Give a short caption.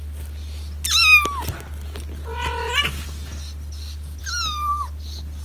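Kitten meowing: three short meows, the first the loudest, the first and last high and falling in pitch.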